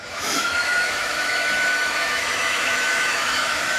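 Handheld craft heat tool switched on and blowing, drying freshly applied chalk paste. It spins up over about a second, then runs steadily with a faint high whine.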